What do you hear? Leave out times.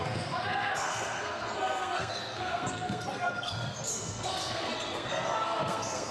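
Basketball game sounds in a gym: a ball bouncing on the hardwood court amid players' and spectators' voices calling out, echoing in the hall.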